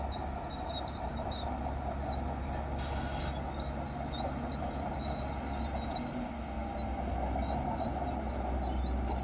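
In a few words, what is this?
heavy machinery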